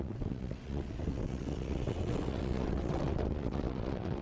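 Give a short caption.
Wind buffeting the microphone.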